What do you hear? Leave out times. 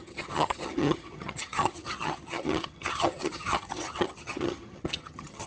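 Close-miked crunching and chewing of soft shaved ice, a dense run of small crisp crackles with each bite.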